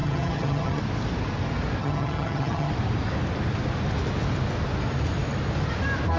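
Steady outdoor background rumble, like distant street traffic, with no voices. Near the end a brass band comes in loudly on a held chord.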